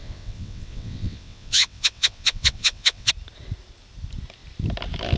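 A person making a quick run of about eight kissing squeaks, roughly five a second, to call a horse over.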